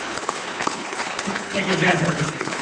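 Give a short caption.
Concert audience applauding steadily.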